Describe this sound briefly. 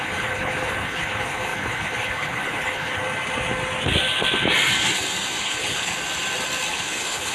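Welding machine's cooling fan running with a steady hum and a ratcheting rattle, the fan noise the repairer calls 'kes kes', a sign that the fan is faulty.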